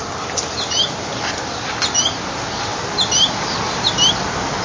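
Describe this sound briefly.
Small songbirds chirping: short, high chirps in quick clusters, going on almost without a break.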